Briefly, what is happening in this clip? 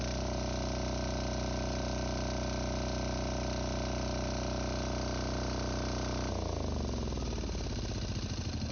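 Yanmar L48AE single-cylinder air-cooled diesel being cold-started with its 12-volt electric starter: a brief crank.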